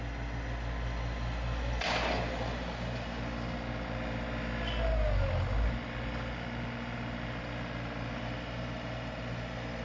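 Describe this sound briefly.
John Deere 3720 compact tractor's diesel engine running steadily while it plows snow.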